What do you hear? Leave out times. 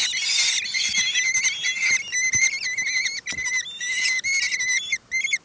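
Common kestrel nestlings begging, a dense shrill chorus of many calls at once as a parent comes to the nest.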